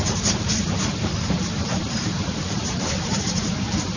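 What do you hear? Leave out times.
Soft pastel stick scratching on black pastel paper in many short, light strokes.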